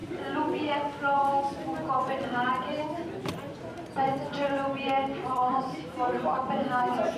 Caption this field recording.
(binarual) waiting in the line to the gate in the busy and crowded departure terminal